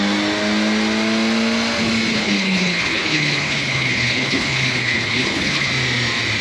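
Audi TT Mk2's turbocharged TFSI four-cylinder engine under load on a chassis dyno during a remap run. The revs climb, drop about two seconds in, then hold lower and steady while a high whine rises near the end.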